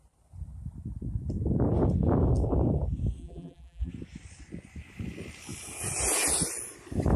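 Wind rumbling and buffeting on the microphone, with a high hiss about five and a half seconds in from a brushless RC car speeding along the asphalt on a top-speed run.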